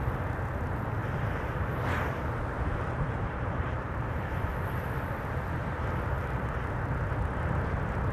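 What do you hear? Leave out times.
A car driving at steady speed on the highway: continuous tyre and engine noise with a low, steady hum.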